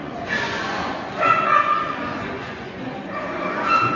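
A dog yipping and whining: high-pitched cries about one and a half seconds in and again near the end, over a background murmur of voices.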